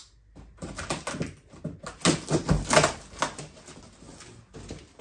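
Irregular rustling, scuffing and light knocks of a large cardboard shipping box being handled, densest in the middle.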